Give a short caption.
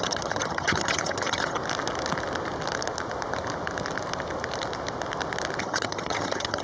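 Heavy rain falling.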